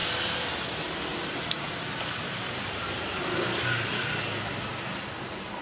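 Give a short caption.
Steady hiss of a Thai-style crepe sizzling on a hot crepe griddle, over a low hum of street traffic.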